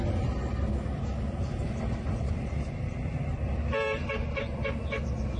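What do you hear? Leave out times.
A steady low engine rumble.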